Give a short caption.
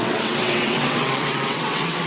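A pack of race cars running laps on a short oval track.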